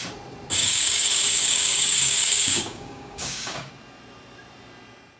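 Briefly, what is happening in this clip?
Haas VF-4SS side-mount tool changer cycling through three tool changes.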